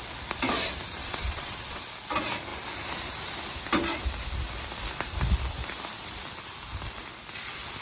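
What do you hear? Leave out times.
Metal spatula scraping and tapping across a hot flat-top griddle as it fluffs and turns cooked rice, over a steady sizzle of rice frying in oil. The scrapes come over and over.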